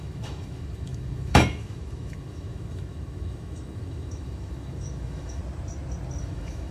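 A single sharp metallic clank with a brief ring about a second in, steel striking steel, over a steady low rumble.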